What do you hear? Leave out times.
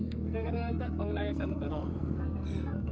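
A Kawasaki ZX-6R's inline-four engine idling steadily under children's voices talking over it.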